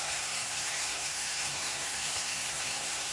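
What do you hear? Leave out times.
Hand-held electric mixer running steadily with its whisk in a glass bowl, beating eggs and sugar until they turn pale and foamy.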